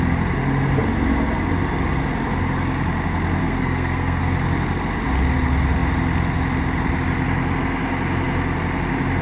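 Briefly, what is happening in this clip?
Diesel engine of a Case backhoe loader running steadily as it digs soil and loads it into a tractor trolley.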